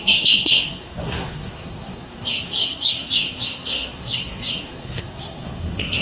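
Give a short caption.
Ducklings peeping.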